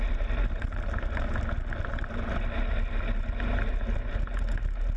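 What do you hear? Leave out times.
Rental go-kart engine running continuously while the kart laps the track, heard from a camera on the kart's front fairing with heavy low rumble.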